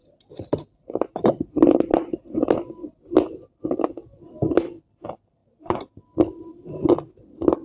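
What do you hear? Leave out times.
Close-miked eating: crisp fried puri shells crunching and being chewed, with wet mouth sounds and irregular sharp clicks, some of them light clinks against a steel plate.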